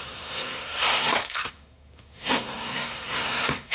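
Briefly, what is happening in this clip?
Knives slicing down through a packed block of kinetic sand.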